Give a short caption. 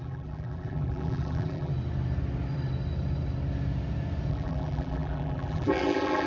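Union Pacific diesel locomotive sounding its air horn in the long, long, short, long pattern, the standard warning for a grade crossing, over the low rumble of the approaching locomotives.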